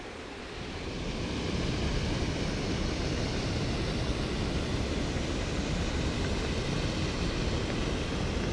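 Mountain stream rushing over boulders in a small cascade: a steady rush of white water that grows louder about a second in, then holds.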